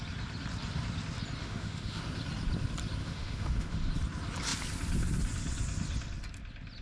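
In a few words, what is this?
wind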